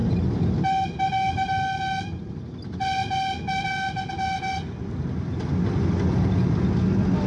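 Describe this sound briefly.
Steady low rumble of a moving road vehicle.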